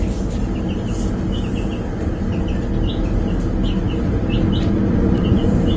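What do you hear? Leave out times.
Easter Egger chicks peeping: many short, high peeps, scattered and frequent, over a steady low hum.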